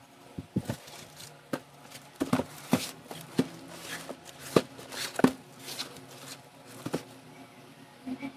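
Plastic courier mailer bag being handled: irregular crinkles, rustles and sharp taps as the parcel is moved and set down.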